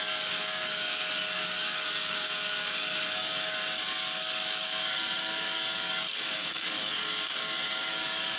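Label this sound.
toy motor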